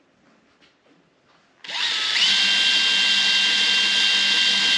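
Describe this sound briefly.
Power drill with a 1/4-inch bit drilling through a motorcycle's side fender panel. Two runs of a steady motor whine.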